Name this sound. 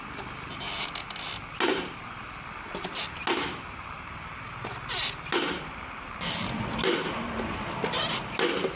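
PVC model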